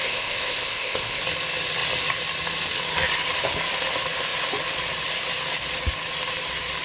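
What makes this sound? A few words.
frying meat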